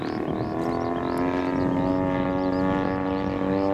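A large radio-controlled model airplane's motor spins up about a second in and then holds a steady, even pitch. Small birds chirp repeatedly over it.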